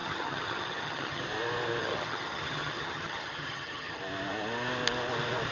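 Dirt bike engine running under way on a trail, its pitch rising and falling with the throttle over a steady rush of noise, with one sharp click about four and a half seconds in.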